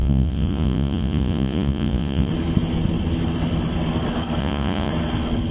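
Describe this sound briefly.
A DHC-6 Twin Otter's turboprop engines and propellers, heard in the cockpit, as a steady drone whose pitch slowly sinks as power comes back on landing.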